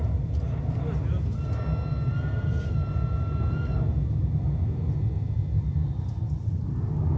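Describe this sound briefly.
G-scale model electric locomotive and train running on garden railway track.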